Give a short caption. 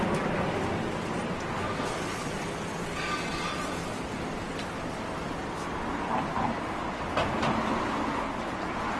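Road traffic on a city street.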